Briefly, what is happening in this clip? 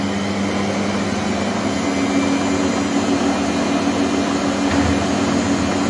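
Teka front-loading washing machine spinning its drum at a steady speed with water still in the tub (a spinwash): a steady motor hum over a noisy wash.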